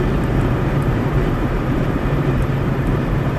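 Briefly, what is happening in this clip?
Steady road noise inside a car cruising on a highway: a constant low engine hum under the rumble of tyres on asphalt.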